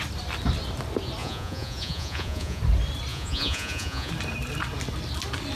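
Outdoor ambience of birds chirping, with a few short whistled bird notes a little past halfway, over scattered footstep clicks on a paved path and a low handling thump about halfway.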